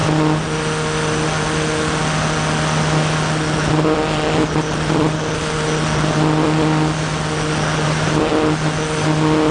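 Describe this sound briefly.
The Parkzone Radian's brushless electric motor (Firepower 10, 3635) and propeller running under power: a steady drone with a faint high whine that comes and goes.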